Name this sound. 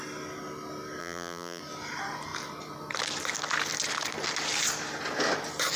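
rustling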